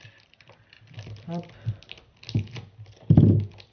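Small pocket knife cutting and scraping at the plastic shrink wrap on a puzzle cube, with scattered clicks and crinkles of the plastic as it is worked open. A short, loud low sound comes near the end.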